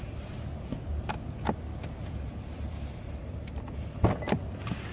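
Low steady rumble, with a few short soft knocks about a second in and twice more near the end.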